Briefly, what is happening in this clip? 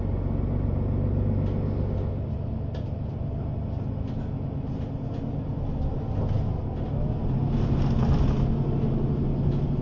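Mercedes-Benz Citaro (O 530) city bus's diesel engine running while the bus is under way.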